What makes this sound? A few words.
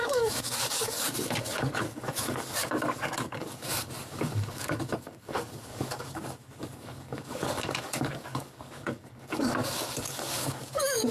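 socket wrench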